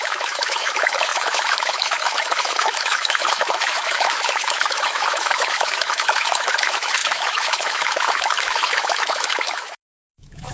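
Shallow creek running over stones and cobbles, a steady even rush of water. It cuts off about ten seconds in, and a different sound with a low hum fades in near the end.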